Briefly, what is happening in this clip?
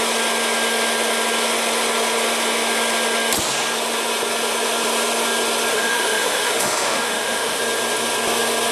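West Bend hot-air corn popper running.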